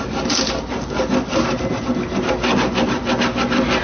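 Soft, quick, irregular rubbing strokes: a décor transfer sheet being rubbed down onto a painted board to make the design release.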